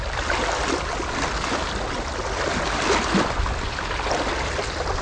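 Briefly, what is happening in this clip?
Sea waves washing and splashing, with wind rumbling on the microphone.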